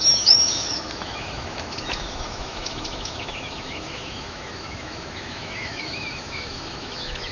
Prince, France - volée d'hirondelles
volée d'hirondelles captée avec un olympus LS-5 et des micros binauraux SP-TFB-2